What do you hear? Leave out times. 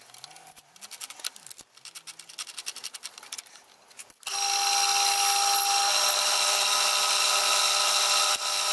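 Pillar drill running as it drills a hole through a brass motion plate.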